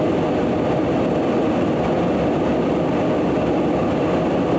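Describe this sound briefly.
Steady in-flight drone of a KC-135 Stratotanker heard from inside the aircraft: engine and airflow noise at an even level throughout.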